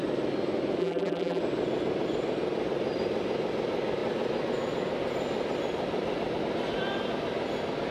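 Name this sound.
RC truck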